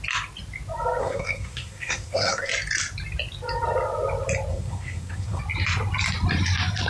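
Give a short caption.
Cats eating dry kibble off stone paving.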